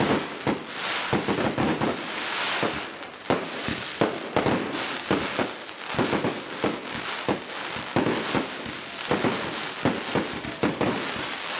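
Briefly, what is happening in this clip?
Aerial fireworks display.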